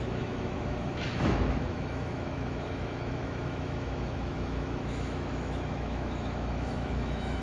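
R160A-1 subway train stopped at a station: its doors slide shut with a loud thud about one and a half seconds in, over the steady low hum of the standing cars. Near the end the traction motors begin to whine in several tones as the train starts to pull away.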